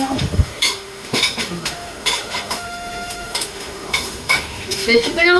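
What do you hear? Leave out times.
Pork belly slices sizzling in a frying pan on a portable gas stove, with utensils clicking and clinking against the pan and plates.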